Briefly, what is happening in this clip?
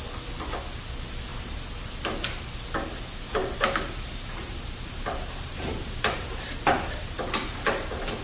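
Light, irregular clicks and taps from hand work on a 42RLE transmission valve body as the new range switch is fitted, some clicks coming in quick little clusters, over a steady low hum.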